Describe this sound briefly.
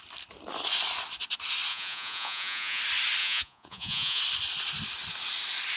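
Polystyrene foam packing inserts being handled and pulled out of a cardboard box: some taps and knocks.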